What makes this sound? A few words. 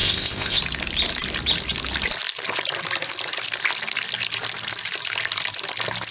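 tit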